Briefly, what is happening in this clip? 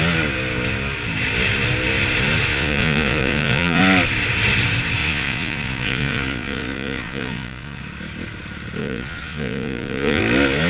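Motocross bike engine heard from on board, revving up and down continuously as the rider works the throttle and gears around a sand track, with several louder stretches of high revs.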